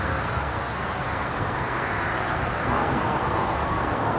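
Let L-410 turboprop's engines running, heard from a distance as a steady rushing noise without clear pitch.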